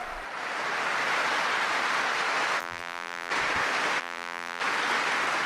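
Large crowd applauding in a big hall: steady clapping that swells a little about one and a half seconds in and then holds.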